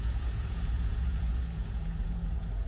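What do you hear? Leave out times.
Food sizzling steadily in a hot pan over a constant low rumble.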